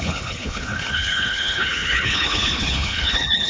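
A horse neighing: one long, quavering whinny that starts about half a second in and lasts about three seconds.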